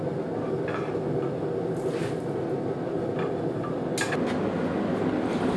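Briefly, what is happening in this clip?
Steel armor plate, heated until a magnet no longer sticks to it, held in tongs in a quench tank, the quenchant boiling and sizzling steadily as the steel hardens.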